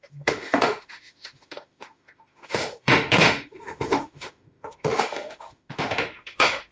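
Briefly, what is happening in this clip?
Handling of an Upper Deck Premier hockey card box and its metal pack tins as the box is opened and the tins are lifted out and set down.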